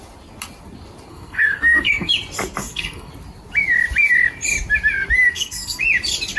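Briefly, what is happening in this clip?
Common kestrel calling: two bouts of quick, repeated sharp calls.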